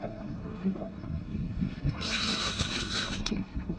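Baitcasting reel whirring in one burst of a little over a second, about two seconds in, ending in a click, while a fish is being played on the line. Wind rumbles on the microphone, and a faint steady hum runs underneath.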